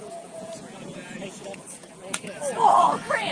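Low chatter of players in the background, then a single sharp slap-like crack about two-thirds of the way in, followed at once by a short loud shout.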